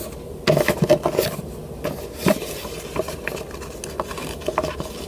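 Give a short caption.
A sheet of paper rustling and crinkling as it is folded into a paper airplane, the creases pressed and smoothed flat against a table, in scattered short scrapes and taps.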